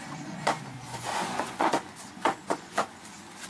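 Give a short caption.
Wooden moulding flask and lumps of rammed moulding sand being knocked apart in a sand-casting shakeout: sharp wooden knocks and clacks, some single and some in quick runs of several strikes, with crumbling sand in between.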